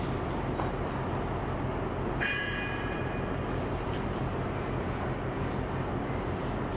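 Steady low hum of a standing diesel train idling at a platform. About two and a half seconds in comes one metallic ring, like a bell struck once, that fades over about a second and a half.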